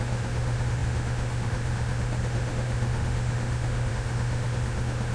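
Steady low hum with a faint higher steady tone over even background hiss, unchanging throughout.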